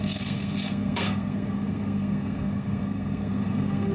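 Steady hum of a kitchen cooker-hood extractor fan. Early on there is a brief rustle, then a single sharp knock about a second in: a knife cutting through an onion onto the chopping board.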